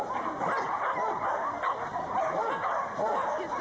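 A dog barking and yipping, many short calls in quick succession.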